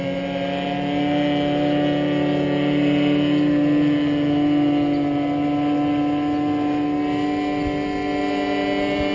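Internal-combustion engine of a radio-controlled Ultimate aerobatic biplane droning in flight, its pitch slowly drifting up and down as it manoeuvres, and growing louder near the end.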